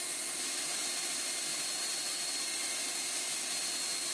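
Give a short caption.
Shop vacuum running with a steady high motor whine, sucking metal chips out of freshly machined intake valve guide bores in a cylinder head.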